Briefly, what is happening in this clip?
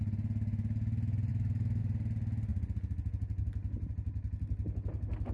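Four-wheeler engine running under load as it drags a log up a ramp by a chain.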